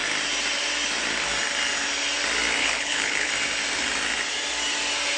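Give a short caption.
Electric hand mixer running with its beaters in thick brownie batter.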